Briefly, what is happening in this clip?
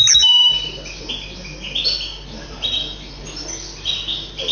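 Common linnet × canary hybrid singing.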